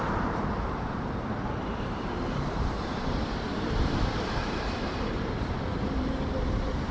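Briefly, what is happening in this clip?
City street ambience: steady road traffic from passing vehicles, with faint voices of passers-by now and then.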